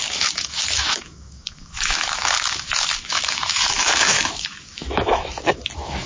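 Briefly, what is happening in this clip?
Plastic biscuit packet crinkling.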